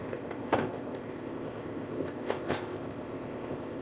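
Cardboard and paper being handled by hand: a few short scrapes and taps, the clearest near the start and about two and a half seconds in, as the router's retail box and its card insert are moved and opened. A steady low hum runs underneath.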